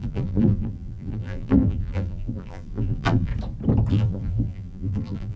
Midnight at the canoe pontoon
Recorded on a late night bicycle ride around Chuncheon lake. There is a small canoe hire business where the wooden craft are moored for the night. There was a slight breeze and lake surface was in motion, setting the canoes to knock against each other and the wharf itself. Thanks to the late hour, what is normally a noisy place was relatively free from engine sound. In the distance can be heard a 소쩍새 (Scops owl (?)).